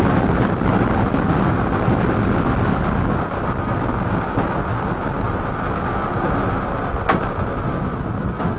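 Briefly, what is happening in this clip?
Motorcycle engine running, with steady wind rush, heard from on board the bike.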